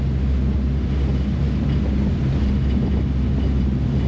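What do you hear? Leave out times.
Harbour ferry under way: its engines run at a steady low hum, over the rush of water churned up in the wake.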